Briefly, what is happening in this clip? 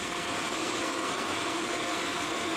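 Knocks and clicks as the personal blender's blade cap is fitted and the cup is set on the motor base.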